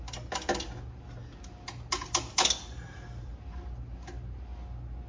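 Sharp clicks and metallic taps of a three-blade hand deburring tool working the cut end of a copper refrigerant line. They come in two quick clusters, about half a second in and again about two seconds in, over a low steady hum.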